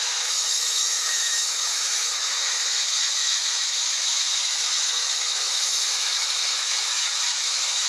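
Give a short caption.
Vertical band saw cutting lengthwise through a mahogany log: a loud, steady high-pitched hiss of the blade running through the wood.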